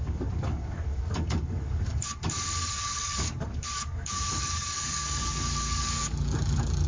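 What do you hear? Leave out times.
Miniature-railway locomotive running along 12-inch gauge track: a steady low rumble with clicking from the wheels and rail joints.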